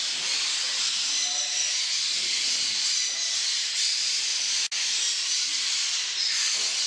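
Dense, continuous high-pitched chattering and chirping of a flock of cockatiels and other small parrots in an aviary. The sound cuts out for an instant about five seconds in.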